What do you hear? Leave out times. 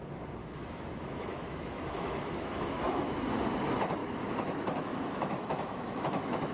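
Nankai electric commuter trains running along the platform: a steady loud rumble of wheels on rails with clatter over the rail joints.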